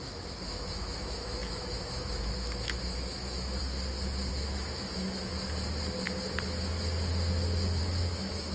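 Steady high-pitched chirping of crickets over a low hum that grows louder near the end, with a few faint clicks.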